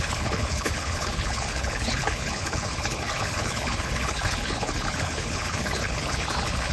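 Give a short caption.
Steady gush of water running into a small concrete pond, churning its surface.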